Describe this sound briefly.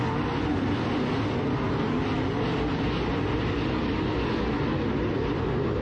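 A field of DIRTcar UMP Modified dirt-track race cars at speed: many V8 engines running at once, their pitches rising and falling over one another as they rev through the turns, loud and continuous.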